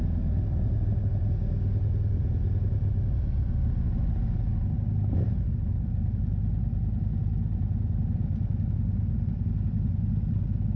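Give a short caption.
Aprilia RSV-R motorcycle engine heard onboard.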